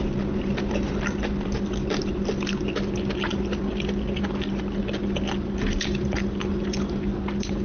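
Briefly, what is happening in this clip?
A person biting and chewing food close to the microphone.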